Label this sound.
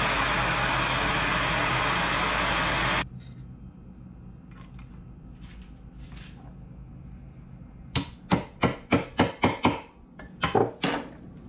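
gas torch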